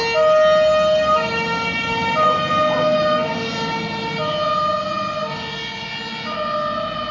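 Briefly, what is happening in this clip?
Fire engine (pumper) pulling out.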